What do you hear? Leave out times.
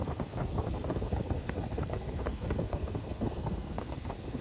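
Wind buffeting the phone's microphone on a moving pontoon boat: a loud, gusty low rumble with constant irregular thumps.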